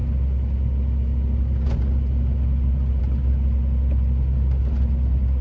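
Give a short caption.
Steady low drone of a truck's engine and tyre noise heard inside the cab while cruising on the highway.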